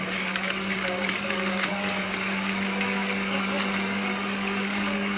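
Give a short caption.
Electric countertop blender pureeing watermelon chunks: it starts with a rattle of pieces knocking around the jar.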